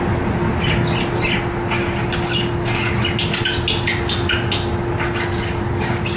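Light metallic clicks and clinks of hollow BB-gun cartridges being picked up and handled in a metal pan, a quick cluster of them about two and a half to four and a half seconds in, over a faint steady hum.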